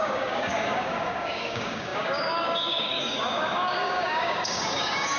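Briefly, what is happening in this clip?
Basketball shoes squeaking again and again on a hardwood gym floor during play, short high squeals in quick succession, over voices talking and calling out in the echoing gym.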